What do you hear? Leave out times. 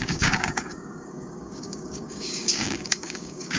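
Pages of a thick glossy magazine being turned and handled: several short papery swishes and rustles.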